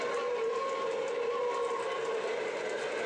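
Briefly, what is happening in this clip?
Lionel Legacy Halloween Camelback O gauge model steam locomotive running.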